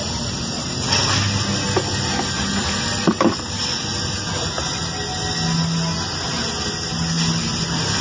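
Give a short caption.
A ratchet clicking in a long run of irregular strokes while loosening the oil filter housing cap.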